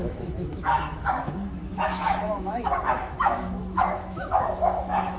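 Dogs barking and yipping, a string of short barks coming roughly two a second.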